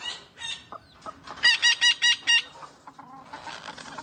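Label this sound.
parakeet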